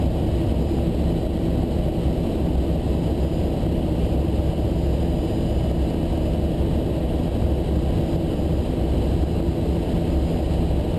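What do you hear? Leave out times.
Helicopter in level flight: a loud, steady drone of rotor and engine with constant low tones that do not change.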